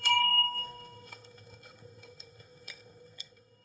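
A glass ding: one bright strike that rings out for about a second over a faint steady hum, followed by a couple of faint clicks.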